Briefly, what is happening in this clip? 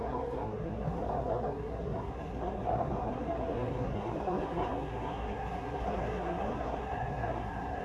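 Taipei MRT metro train running, heard from inside the car.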